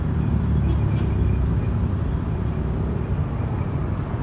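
Steady low rumbling background noise, with no distinct events in it.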